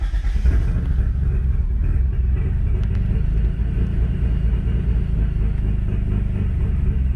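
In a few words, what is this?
car engine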